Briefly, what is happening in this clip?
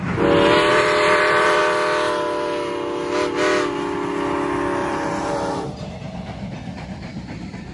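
Steam locomotive whistle blowing a grade-crossing signal as the train approaches.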